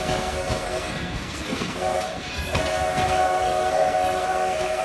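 Steam locomotive's chime whistle blowing a chord of several notes. The first blast breaks off about a second in, a short blast follows about two seconds in, then a long blast runs until near the end. The train's running rumble continues beneath.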